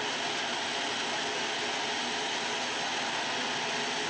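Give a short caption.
Boeing 737-500's CFM56-3 turbofan engines running steadily after start, a constant high whine over a steady rush of jet noise with no spool-up or change in pitch.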